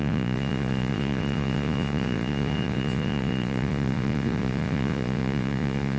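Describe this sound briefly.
Double-decker bus engine heard from inside the passenger cabin, running with a steady idle hum.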